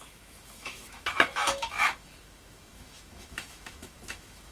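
Light metallic clinks and knocks as the Stirling engine's burner is lifted off and set down: a quick run of clinks between one and two seconds in, then a few fainter ones.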